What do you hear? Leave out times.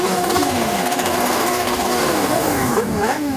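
A group of motorcycles revving at a standstill.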